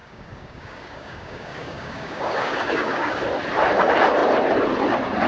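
Kawasaki T-4 jet trainer's twin turbofan engines at climb-out power as it lifts off from a touch-and-go and passes close by. The jet noise builds steadily, jumps up about two and a half seconds in, and stays loud with a coarse crackle.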